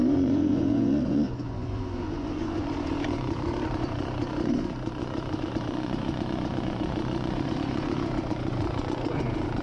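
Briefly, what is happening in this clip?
Dirt bike engine running under load, its revs rising and falling as it is ridden.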